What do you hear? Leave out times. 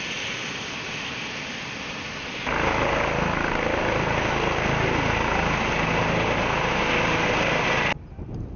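Trauma helicopter's rotor and turbine noise as it lifts off close by in a storm of dust.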